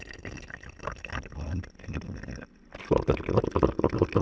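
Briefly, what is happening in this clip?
Ninja CP301 drip coffee maker running its first-use plain-water brew cycle.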